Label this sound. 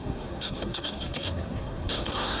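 cat scratching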